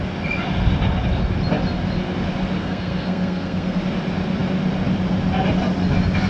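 Wheel loader's diesel engine running steadily under load while its plow blade pushes through deep snow: a steady low hum with a hiss of noise over it.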